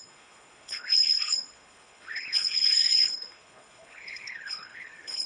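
Fishing reel cranked in short bursts, four in all, a whirring with a steady high whine, as a lure is retrieved.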